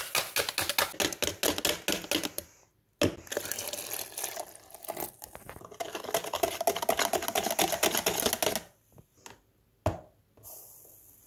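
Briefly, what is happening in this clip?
A spoon beating eggs and sugar in a plastic bowl.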